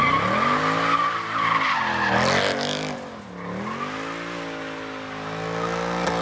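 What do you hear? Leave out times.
Mercedes-Benz C63 AMG's V8 revving hard through a burnout, its pitch climbing and dropping several times over the hiss of spinning, squealing rear tyres.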